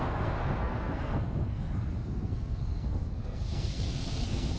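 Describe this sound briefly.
John Deere 7720 Titan II combine running under load while unloading, its six-cylinder turbocharged diesel giving a steady low rumble.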